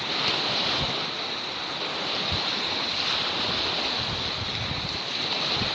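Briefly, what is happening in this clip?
Sea waves washing on a sandy beach in a steady hiss, with wind gusting on the microphone.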